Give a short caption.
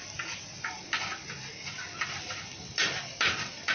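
A metal spatula and knife clatter and scrape against an iron tawa as chicken is stir-fried, giving an irregular run of sharp clicks and taps.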